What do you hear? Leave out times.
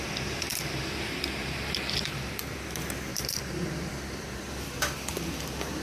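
Handling noise on a phone's microphone.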